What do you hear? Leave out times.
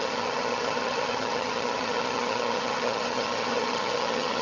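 Diesel engine of a multi-trailer road train running at a steady low speed through floodwater. It is a constant droning hum that grows gradually louder as the truck approaches.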